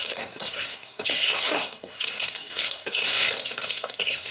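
A ladle scraping and clinking against a metal pan as a crab roast with drumsticks is stirred, in irregular strokes.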